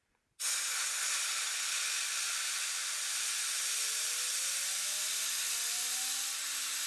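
A jet of compressed air spins an aluminium-and-brass fidget spinner up to high speed: a loud, steady hiss starts about half a second in and cuts off sharply near the end, with a whistle beneath it that climbs steadily in pitch as the spinner speeds up.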